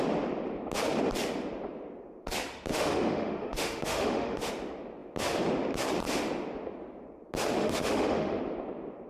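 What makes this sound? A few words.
firework battery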